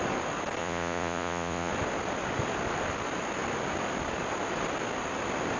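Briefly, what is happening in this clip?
Ocean surf breaking on the beach as a steady, even wash, with a faint high-pitched whine running steadily through it.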